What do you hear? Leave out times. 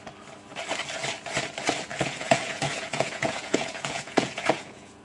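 Wooden spoon beating a creamed butter, sugar and egg mixture in a plastic mixing bowl: quick, irregular scraping and knocking against the bowl, with a few short pauses.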